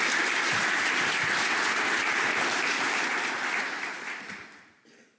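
Audience applauding, tapering off and dying away about four and a half seconds in.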